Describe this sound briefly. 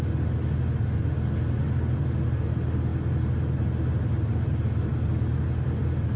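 Boeing 787-9's GEnx-1B turbofan engines running steadily in flight, heard inside the cabin beside the wing as a loud, even low drone.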